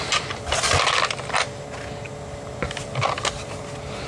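Light clicks and rattles of small parts and a hand tool being handled, a few separate clicks with the sharpest about one and a half seconds in.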